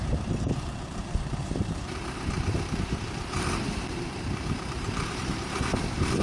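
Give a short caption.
Minibus engine revving unevenly as the bus is driven off soft, wet grass where it was stuck.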